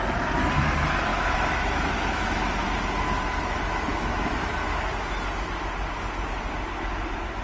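Small boats' motors running steadily out on the water: a continuous hum with faint whining tones on top.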